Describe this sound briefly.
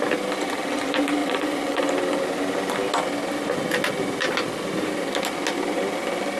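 Scattered small clicks and taps as a Makita HG6003 heat gun is taken apart by hand, its plastic parts and a screwdriver knocking on the workbench.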